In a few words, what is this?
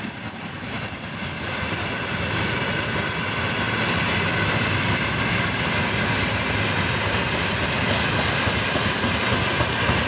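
train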